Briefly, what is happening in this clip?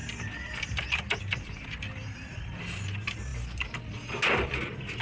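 A fork picking at food in a cardboard container makes small scattered clicks and taps.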